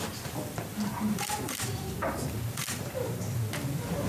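A few sharp clicks, the loudest two close together about one and a half seconds in and another near three seconds, over faint low murmuring voices.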